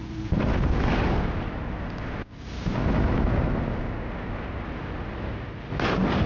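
Artillery fire from a truck-mounted howitzer: a sharp gun blast about half a second in, then a long rumbling boom of shells exploding on the range that slowly fades, and another sudden blast near the end.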